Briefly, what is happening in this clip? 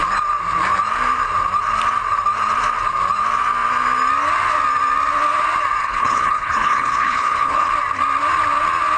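Autocross race car at racing speed on a dirt track, its engine pitch climbing and dropping again and again, under a loud even rush of wind and dirt noise and a constant high hum, heard from the bonnet.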